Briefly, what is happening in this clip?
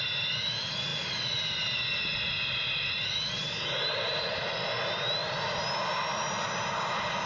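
KITT-style turbine sound unit running: a steady jet-engine whine with a high whistle that dips and wobbles in pitch, sweeps back up.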